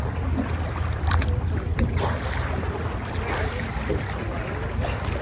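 Low, steady rumble of a boat under way, with water noise and a few short sharp clicks.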